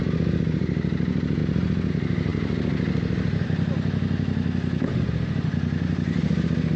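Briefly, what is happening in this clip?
Yamaha Tracer 7's 689 cc parallel-twin engine idling steadily.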